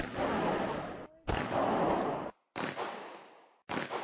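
Pistol firing four single shots about one and a quarter seconds apart, each sharp crack trailing off in echo; the third shot is a little weaker than the others.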